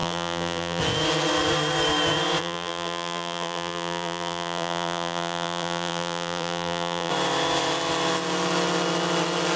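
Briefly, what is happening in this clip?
DJI Phantom 3 quadcopter flying close by: its four motors and propellers make a loud, steady buzzing whine of several pitches that waver slightly as it holds and shifts position.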